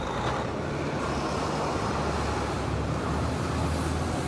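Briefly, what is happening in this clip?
Volvo FH16 road train driving on the highway, its diesel engine and many tyres running.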